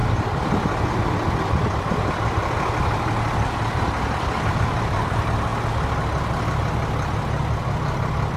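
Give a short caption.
Diesel truck engine idling steadily, a low, even hum.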